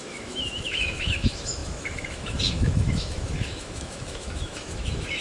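Birds chirping on and off in the background, with a few faint clicks and a low rumble that swells around the middle and again near the end.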